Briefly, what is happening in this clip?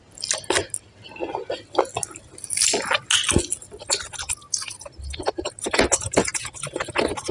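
Close-miked chewing of a mouthful of rice: a run of short, irregular mouth clicks and smacks.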